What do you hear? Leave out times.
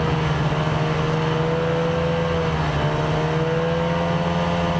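Snowmobile engine running under way along the trail, its pitch rising and dipping with the throttle over a steady low drone and a constant hiss.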